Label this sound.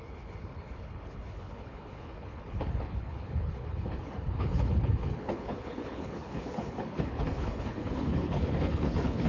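train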